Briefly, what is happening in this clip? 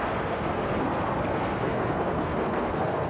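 Steady rush of wind and road noise inside a car moving at speed, the wind buffeting the phone's microphone, with a low engine drone underneath.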